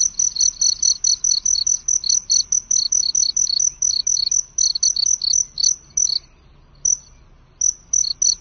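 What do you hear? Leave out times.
Field cricket chirping.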